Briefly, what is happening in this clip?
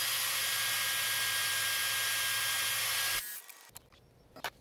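Corded electric drill driving a drill-powered pump to circulate coolant through an electric drive unit for a leak test.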